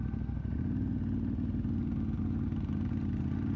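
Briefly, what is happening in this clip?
Off-road vehicle engine running loudly and steadily while under way, its note changing a few times.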